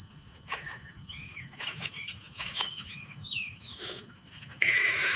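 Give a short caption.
Steady high-pitched insect drone.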